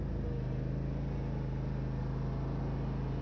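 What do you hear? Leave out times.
Simplicity 16 hp lawn tractor engine running steadily under load as the tractor drags a chained log, a loud, even drone.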